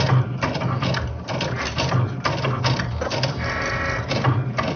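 Cricut cutting machine drawing with a pen, its motors whirring and clicking faintly in short, irregular moves. A little before four seconds in there is a brief, steadier motor whine.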